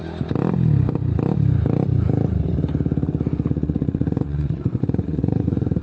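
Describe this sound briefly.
Motorcycle engine running on a trail ride.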